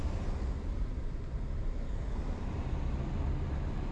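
Car cabin noise while driving on a wet road: a steady low rumble of engine and tyres on wet pavement, with a faint steady hum joining about three seconds in.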